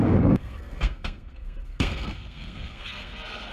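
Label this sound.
missile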